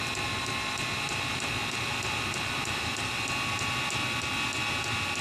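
Webasto Dual Top diesel heater burning: the blower fan runs with a steady hum and whine while the fuel dosing pump clicks evenly, several times a second.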